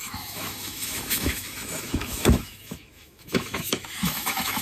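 Handling noise: disposable plastic gloves rustling and bottles being picked up, with a few short squeaks and one sharp knock about two and a half seconds in.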